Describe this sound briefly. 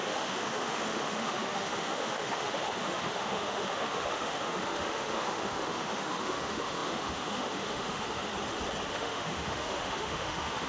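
Rocky mountain stream flowing steadily over rocks and small cascades, running full after rain.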